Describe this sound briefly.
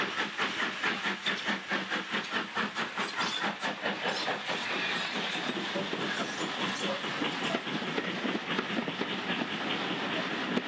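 LMS Fowler 4F 0-6-0 steam locomotive passing close by under steam, its exhaust beating in rapid, even chuffs.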